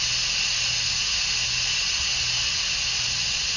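Instant Pot electric pressure cooker's steam release valve hissing steadily: pressure being vented after cooking, with the valve turned from sealing to venting.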